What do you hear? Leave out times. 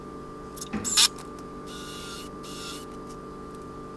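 A few short, sharp clicks and clinks from a cordless drill and small hardware being handled.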